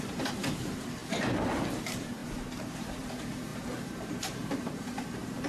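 A stage door opening with a short rumble about one and a half seconds in, and a few scattered knocks and footfalls on a wooden stage as someone walks on, over a steady low hum.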